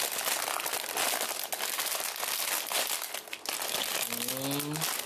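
Clear plastic bags holding model-kit runners crinkling and rustling as they are handled. A short low voice sound comes near the end.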